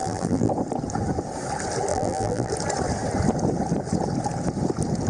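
Choppy lake water sloshing and lapping close to the microphone, with wind buffeting the microphone.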